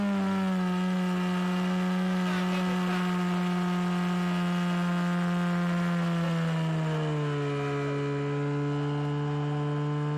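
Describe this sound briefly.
Portable fire pump engine catching and running loud.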